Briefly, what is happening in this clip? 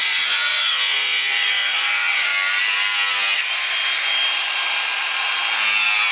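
Angle grinder with a thin cutting disc cutting into the corner of an aluminum composite panel, running loud and steady under load with its whine wavering as the disc bites.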